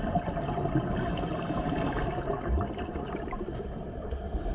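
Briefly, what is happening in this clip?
Underwater sound of scuba divers breathing through their regulators, heard through an action camera's housing.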